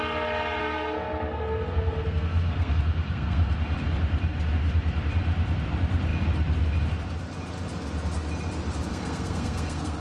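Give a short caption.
Lead EMD GP38-2 diesel locomotive and the units behind it working under load as they approach, with a steady low engine rumble.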